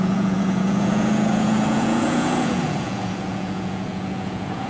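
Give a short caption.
Mud truck on big tractor-tread tires, its engine revving as it ploughs through a flooded mud pit.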